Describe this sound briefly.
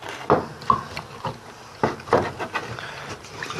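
Irregular sharp clicks and knocks with rustling in between, from hands handling a small plastic cup stuffed with fresh leaves.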